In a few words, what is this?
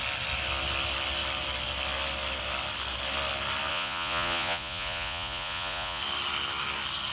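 electric motor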